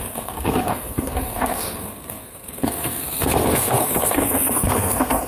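Hardtail mountain bike rolling down a granite slab and past: tyres crunching over rock and dirt with knocks and rattles from the bike, quiet at first and louder from about three seconds in.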